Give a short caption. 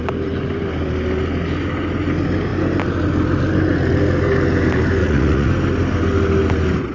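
Hyundai dump truck's diesel engine running as the truck works over loose dirt.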